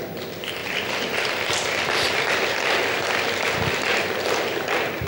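A congregation applauding, with many scattered claps that build about half a second in and fade out near the end.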